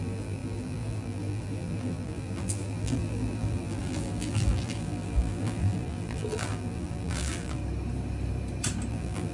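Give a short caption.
Kitchen food prep.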